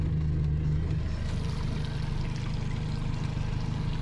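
Outboard motor idling with a steady low hum that drops away about a second in, leaving a low rumble and faint water sounds.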